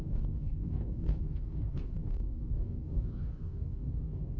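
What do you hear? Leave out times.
A car driving at about 30 km/h, heard from inside the cabin: a steady low road and engine rumble, with scattered knocks and jolts as it runs over rough, patched road.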